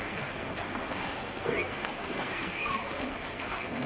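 Shallow river water running over stones, with cows splashing as they wade and drink in it.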